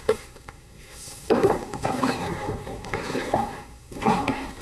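Bench chisel chopping and scraping out the waste between dovetail tails in a hardwood board: a sharp knock about one and a half seconds in, then a run of scraping, rubbing and clicking of steel on wood.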